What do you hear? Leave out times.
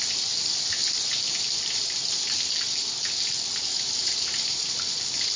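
Water spray at a car wash, a steady hiss with many small spatters of water striking throughout.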